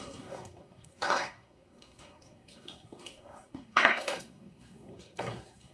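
Ceramic dishes clinking and knocking a few times as people eat rice by hand from plates and a small bowl; the loudest knock comes about halfway through.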